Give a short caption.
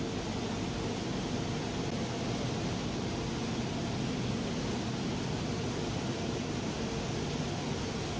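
Waste tire rubber powder production line running: a steady, loud mechanical din from its shredding and grinding machines and conveyors, with a faint low hum underneath.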